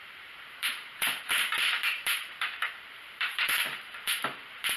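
An irregular run of sharp, short snaps, about fifteen, starting about a second in and coming in quick clusters over a low hiss.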